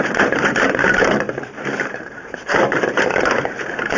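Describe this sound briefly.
Drain inspection camera and its push rod knocking and scraping as they are worked along a drain pipe: irregular clusters of clicks and clatters with short lulls.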